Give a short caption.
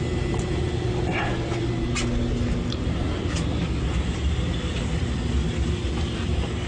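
Steady low electric motor hum from a just-powered hot-water recirculating pump, with a few faint clicks.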